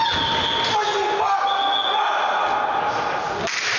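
Sounds of a futsal game in a large sports hall: long, drawn-out high calls or shoe squeaks over the hall's background noise, and one sharp thud of the ball near the end.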